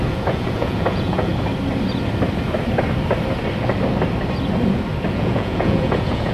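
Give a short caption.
A freight train passing on the rails.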